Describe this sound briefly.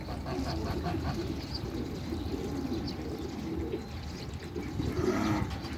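Backyard flock of domestic geese and Muscovy ducks calling: a steady low chatter of soft calls.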